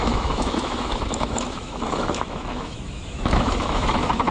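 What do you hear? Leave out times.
Mountain bike riding fast down a dirt trail: tyres rumbling over loose dirt and stones, with wind rushing over the camera microphone.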